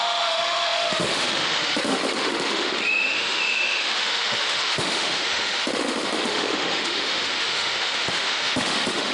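Aerial fireworks display: shells bursting with sharp bangs, and the dense crackle of gold glittering effects. A short high whistle sounds about two and a half seconds in.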